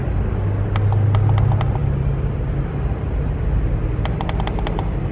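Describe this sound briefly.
Two quick runs of small clicks from the dials and buttons on an Aputure Nova LED panel's control box, as the Color Cycle effect's speed setting is stepped up.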